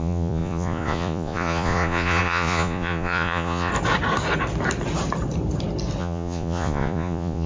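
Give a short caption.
Siberian husky and yellow Labrador puppy play-mouthing each other.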